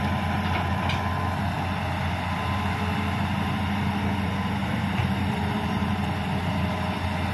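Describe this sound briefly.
Hitachi hydraulic excavator's diesel engine running steadily under load as it digs a ditch: a low drone with a thin, steady high whine above it and a few faint knocks.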